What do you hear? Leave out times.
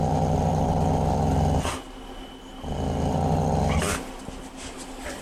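Dogs growling in play while tugging on a rope toy: three low growls.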